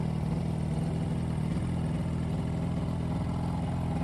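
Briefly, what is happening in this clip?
Johnson/Evinrude outboard motor idling steadily with its cowling off, on a test run after its carburetors were cleaned and their fuel-mix screws reset; it runs smoothly.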